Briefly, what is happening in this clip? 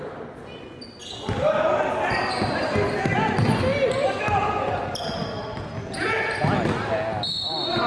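A basketball bouncing on a gym's hardwood floor during play.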